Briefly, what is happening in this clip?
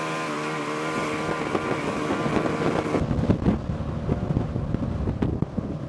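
Motorboat engine running steadily at towing speed, with water rushing past.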